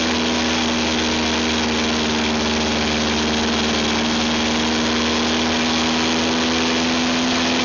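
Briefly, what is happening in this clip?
Vehicle engine running steadily with a constant note, heard from on board while driving.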